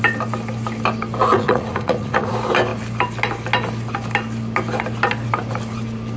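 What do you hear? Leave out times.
Wooden spatula stirring and scraping a flour roux around a small stainless steel saucepan, with many irregular scrapes and taps against the pan, over a steady low hum. The roux is being stirred without pause as it toasts, to keep it from scorching.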